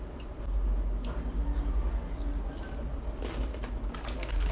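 Clear plastic bag of crispy rice being handled and shaken: scattered crinkles of the plastic and light rattling of the dry rice pieces, with a louder burst of crinkling near the end. A low steady hum runs underneath.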